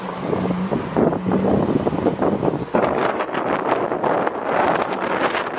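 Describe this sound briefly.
Driving noise heard from inside a moving car.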